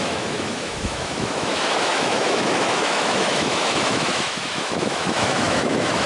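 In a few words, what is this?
ocean waves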